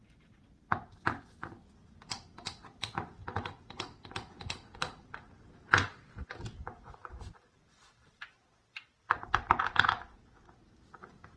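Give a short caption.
Plastic toy fruit and a plastic toy knife clicking and tapping on a small wooden cutting board as a toy pear is cut: a run of many quick clicks.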